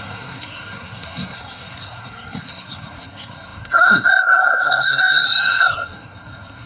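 A rooster crows once: a single call of about two seconds, starting a little past halfway, held fairly level and dropping off at the end. Before it, faint high chirps of a small bird repeat about every half second.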